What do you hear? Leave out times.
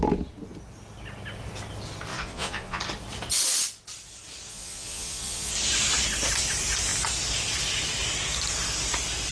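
Short loud hissing bursts and a longer steady hiss, with scattered metal clicks, while the bolts holding the engine stand's mounting plate to the engine are worked loose.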